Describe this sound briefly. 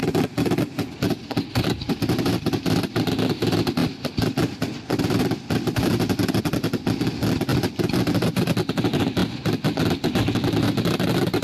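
Daylight fireworks display: a dense, near-continuous barrage of bangs and crackling from aerial shells bursting overhead.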